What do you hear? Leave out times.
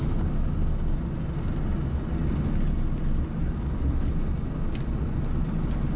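Tractor-trailer's diesel engine running steadily as the rig pulls into a parking space.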